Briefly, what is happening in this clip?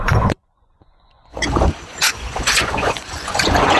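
Water sloshing and splashing against a kayak hull, with handling knocks and rustling.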